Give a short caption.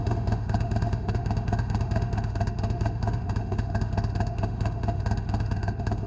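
Harley-Davidson Road King Special's Milwaukee-Eight 107 V-twin, fitted with an S&S 465 cam, idling steadily through a Fuel Moto Jackpot 2-1-2 head pipe and Street Outlaw mufflers, with even exhaust pulses.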